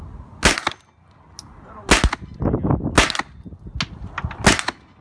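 MP5 submachine gun fired in single shots: four loud, sharp cracks about a second apart, with a fainter crack between the last two.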